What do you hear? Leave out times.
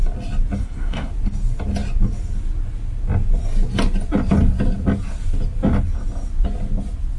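Round ceiling air vent adjusted by hand: its centre knob is turned, giving a run of irregular small clicks and rubbing over a low steady hum.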